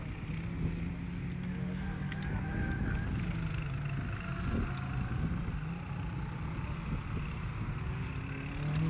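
Car engines running and revving on a race circuit at a distance, their pitch rising and falling through the gears, over a steady low hum.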